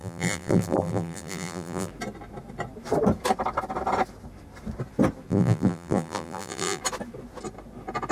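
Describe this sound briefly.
Hand-assembly on an aluminium plate: small screws and hard plastic feet being fitted and tightened, making irregular clicks, taps and short scrapes.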